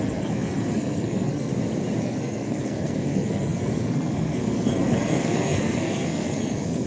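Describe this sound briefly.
Ocean surf breaking on a sandy beach.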